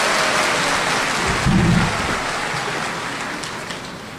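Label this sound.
applause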